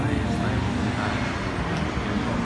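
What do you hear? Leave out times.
Street traffic noise with vehicles running and people's voices in the background.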